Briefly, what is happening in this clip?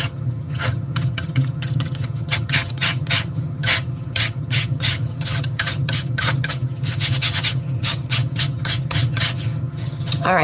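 Paper towel rubbed in quick strokes over wooden earring blanks scorched by torch paste, wiping off the charred residue; the rubbing comes in spells of rapid strokes with short pauses between. A steady low hum runs underneath.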